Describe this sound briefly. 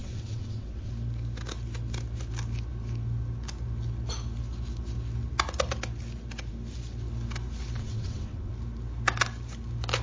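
Serrated kitchen knife cutting into small round eggplants over a ceramic plate: scattered soft cuts and sharp clicks at uneven intervals, over a steady low hum.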